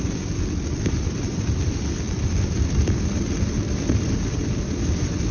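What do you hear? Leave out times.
Steady low rumble inside a car's cabin as it drives on a wet highway in heavy hurricane rain, with a hiss of rain and tyre spray over it.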